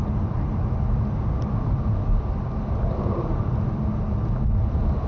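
Steady low rumble of a car driving along, heard from inside the cabin: engine and tyre noise on the road.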